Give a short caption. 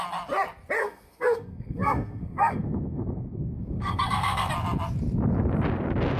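White domestic geese honking in three clusters of short, repeated calls.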